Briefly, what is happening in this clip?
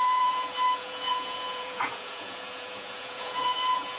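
CNC router spindle giving a steady high whine while its small bit cuts into a wooden panel, with a hiss of cutting.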